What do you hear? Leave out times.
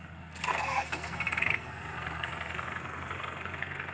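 Kubota MU4501 tractor's four-cylinder diesel engine running at idle.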